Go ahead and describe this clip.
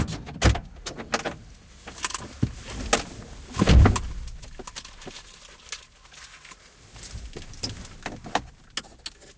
Car door open, key, engine
automobile, car, close, closing, door, drive, engine, key, motor, open, opening, vehicle